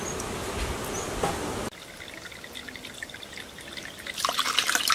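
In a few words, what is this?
trickling water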